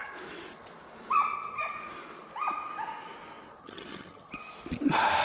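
Deer-hunting hounds baying on a deer's trail: about six drawn-out calls, each dropping in pitch at the end. Near the end comes a loud noisy burst with a few low thumps.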